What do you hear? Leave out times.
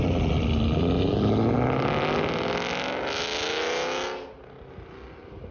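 Shelby GT500 Mustang's V8 accelerating hard away.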